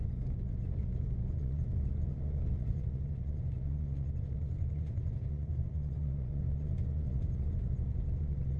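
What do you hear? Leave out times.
Cessna 172's piston engine and propeller running steadily at low power while taxiing on grass, heard from inside the cabin.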